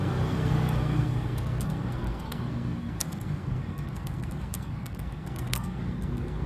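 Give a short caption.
Computer keyboard keys being typed at an uneven pace, a scattering of single sharp clicks over a low steady rumble.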